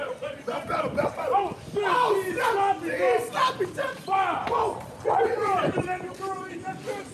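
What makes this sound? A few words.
shouting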